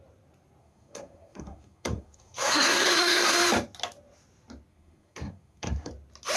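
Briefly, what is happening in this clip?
Cordless drill/driver backing out the screws of a battery's fuse cover plate.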